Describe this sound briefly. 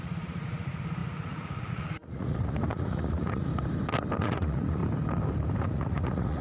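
Road noise from riding on a motorcycle: a small engine running under a rush of wind on the microphone.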